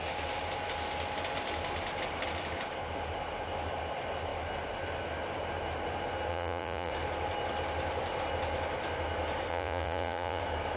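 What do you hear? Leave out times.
Two Illinois Central diesel-electric locomotives running at close range, with a constant low engine drone and a steady higher whine over it.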